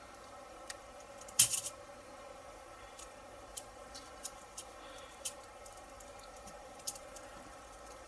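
Small sharp clicks and ticks of metal tweezers against the wire spokes and chromed rim of a 1:8 scale model wheel as a spoke is threaded through. The loudest cluster comes about one and a half seconds in, and the rest are lighter and scattered over a faint steady hum.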